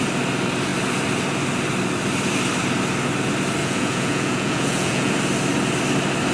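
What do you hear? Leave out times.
Claas Dominator 108 combine harvester running steadily under load while cutting oilseed rape. Its engine and threshing gear make a steady hum that grows slightly louder as the machine comes closer.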